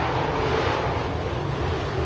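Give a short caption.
A pack of IMCA dirt-track modified race cars running their V8 engines around the oval.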